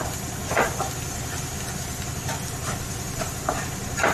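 A wooden spatula stirring and scraping a thick onion-and-spice masala around a kadhai, with two short, sharp scrapes, about a second in and near the end, over a faint steady hum.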